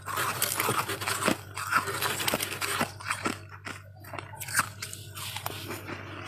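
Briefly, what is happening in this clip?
Freezer frost crunching in quick, irregular runs of crisp crunches with short pauses between them, over a steady low hum.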